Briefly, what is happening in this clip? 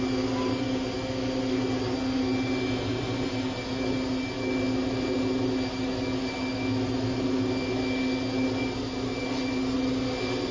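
Corded electric leaf blower running continuously, a steady motor hum with a high whine over the rush of air.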